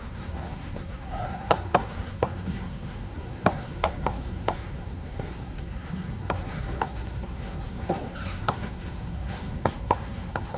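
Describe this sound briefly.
Writing on a board, heard as irregular sharp taps and short scratches, over a steady low room hum.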